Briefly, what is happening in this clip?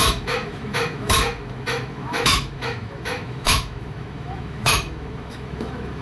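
A hammer striking steel on a tractor's clutch and brake pedal assembly.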